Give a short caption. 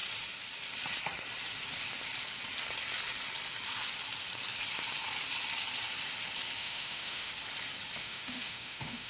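Rohu fish slices sizzling as they fry in hot oil in a frying pan, with a spatula turning them over.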